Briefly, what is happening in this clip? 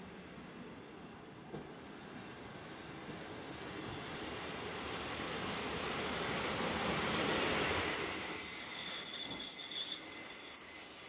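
Train running through the station.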